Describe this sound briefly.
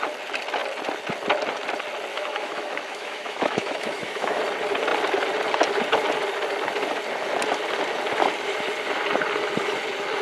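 2023 Scott Addict Gravel 10 gravel bike rolling fast down a dirt road, heard from its handlebar-mounted camera.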